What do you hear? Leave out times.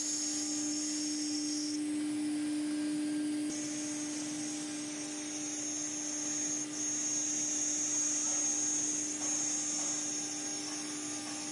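Blue Elephant 2131 ATC CNC router's spindle running at speed while its bit routes around letters in a board: a steady high whine over a lower hum, with the noise of the cut.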